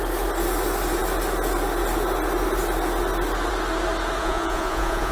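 Steady hiss of compressed air from a hose-fed airbrush being worked, with a low steady hum underneath.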